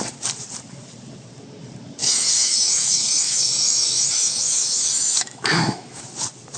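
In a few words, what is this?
spray can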